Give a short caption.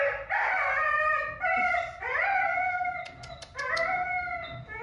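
Baby macaque whimpering: a run of high, wavering cries, each gliding up and down in pitch, with short breaks between them.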